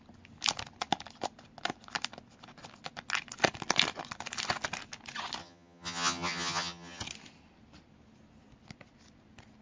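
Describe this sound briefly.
Foil Magic.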